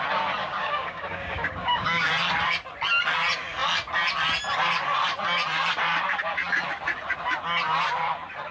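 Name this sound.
goose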